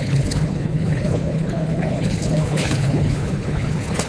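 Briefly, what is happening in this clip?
Steady low hum of a boat engine running, with a few faint clicks.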